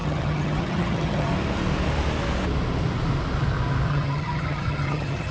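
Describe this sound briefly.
Street traffic noise.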